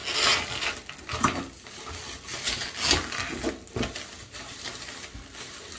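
Hands rummaging in a cardboard shipping box, rustling the packaging and handling the items inside in a few short bursts.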